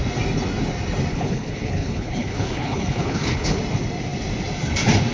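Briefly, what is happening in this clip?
Container flat wagons of a freight train rolling through a level crossing: a steady rumble of wheels on rail with sharp clacks as wheels strike the rail joints and crossing. A level-crossing warning bell rings throughout.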